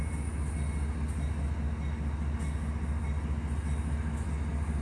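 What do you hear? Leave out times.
Two CSX GE Evolution-series diesel locomotives with V12 engines running steadily at low throttle, in notch one, as they start a freight train pulling slowly away: a steady low rumble.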